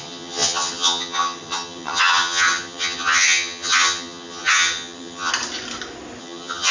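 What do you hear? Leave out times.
Measuring cups clacking and knocking together as they are picked up and sorted through, in a series of sharp, irregularly spaced clatters.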